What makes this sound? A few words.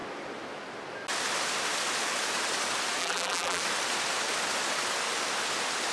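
waterfall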